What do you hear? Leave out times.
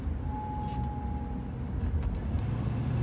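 A steady high whistle from a 1972 Mercedes-Benz 350SE (W116) driving at about 60 km/h, heard from inside the cabin over the road and engine noise.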